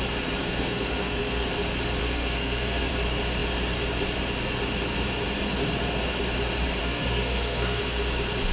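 Steady background hiss with a low electrical hum: room tone, with one faint brief sound about eight and a half seconds in.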